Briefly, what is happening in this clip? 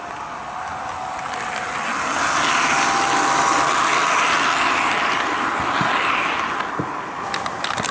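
HO gauge model diesel railcar running past close by.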